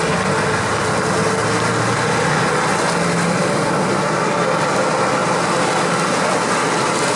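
Amphibious tour bus running steadily through the river, its engine drone mixed with the water churning in its wake.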